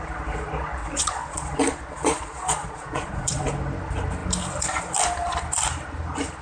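Close-up eating sounds of someone biting and chewing crunchy crinkle-cut fries: crunching with a scatter of sharp clicks, the two loudest about five and five and a half seconds in.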